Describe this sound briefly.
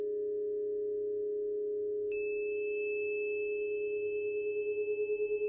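A steady, pure-sounding 417 Hz Solfeggio tone held as a drone.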